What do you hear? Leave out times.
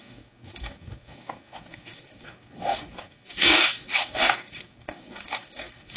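Cardboard toy box being handled and worked open by hand: light rustling and scraping of the card.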